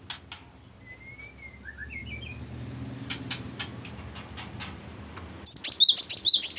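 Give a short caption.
Caged cinereous tit singing.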